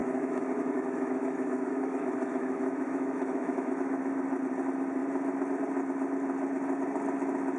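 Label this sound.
racing car engine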